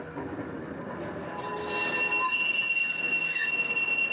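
Electric museum tram running on its rails, its steel wheels squealing. A steady high squeal sets in about one and a half seconds in and holds over the running noise.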